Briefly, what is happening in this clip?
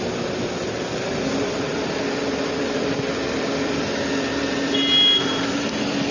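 Diesel engine of a mobile crane running steadily under load while lifting a precast concrete bridge girder.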